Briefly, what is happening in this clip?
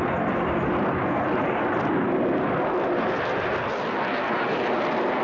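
F-22 Raptor fighter jet's twin Pratt & Whitney F119 turbofans, a loud, steady jet roar as the aircraft flies its display overhead.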